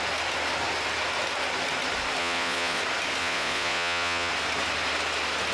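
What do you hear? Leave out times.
Model container train running round the layout.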